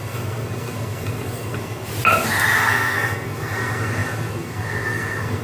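A sharp knock about one and a half seconds in, then three drawn-out calls, each under a second long, over a low steady hum.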